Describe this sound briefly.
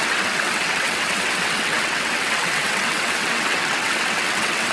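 Small woodland stream splashing and gurgling steadily over a low rock ledge and through a boulder-strewn bed.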